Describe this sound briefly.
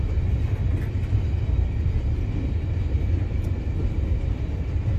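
Open freight wagons of a train rolling past close by: a steady low rumble of steel wheels on the rails, broken by a few brief sharp clicks.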